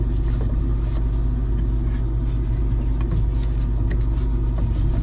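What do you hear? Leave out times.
A steady low rumbling hum, with a few light clicks and knocks as copper pipe and fittings are handled.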